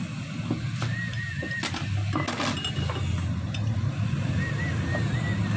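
A few sharp metal clinks about halfway through, as a gear puller is set onto the clutch plate of a car air-conditioning compressor, over a steady low rumble. A wavering high whistle comes and goes.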